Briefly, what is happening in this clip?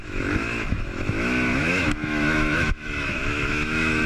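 Dirt bike engine revving up and down as the rider races across rough off-road ground, with its pitch rising and falling again and again as it shifts gears. Sharp knocks and rattles come from the bike as it hits bumps.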